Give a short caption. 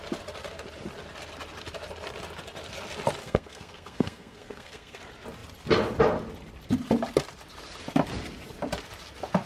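Sheep and lambs eating grain from a rubber feed pan: scattered clicks and knocks of muzzles and teeth working through the kernels and bumping the pan.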